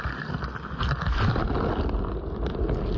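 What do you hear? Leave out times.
Rough surf on a black-pebble beach, heard right at the waterline as waves wash over and around the camera.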